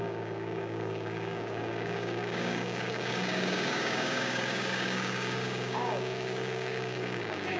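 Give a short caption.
Main battle tanks running flat out down a drag strip.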